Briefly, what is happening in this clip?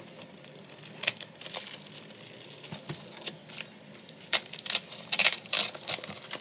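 Plastic parcel wrapping and packing tape being cut with scissors and torn open by hand.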